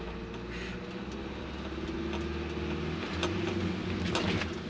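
Isuzu NPS 4x4 truck's diesel engine running hard and growing louder, heard inside the cab as it is driven fast over a rough sandy track. Sharp knocks and rattles come in over the last second or so.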